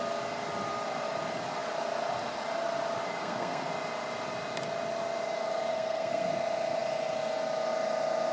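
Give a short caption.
Odakyu 5000 series electric train standing at the platform, giving off a steady electrical hum made of several held tones.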